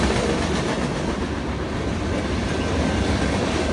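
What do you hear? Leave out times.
Freight cars of a BNSF train rolling past a grade crossing: steady wheel and rail rumble with clickety-clack over the rail joints. The crossing's warning bell rings throughout as thin steady tones.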